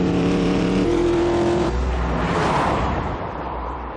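Ford F-150 EcoBoost twin-turbo V6 running hard at high, steady revs, its pitch stepping about a second in. The truck then rushes past about two and a half seconds in and fades away.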